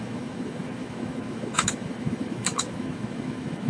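Two computer mouse clicks, each a quick double tick of button press and release, about a second apart, over faint room tone.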